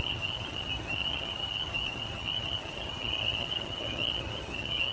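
A faint chorus of spring peepers: many small frogs giving short, high, slightly rising peeps that overlap in a continuous stream.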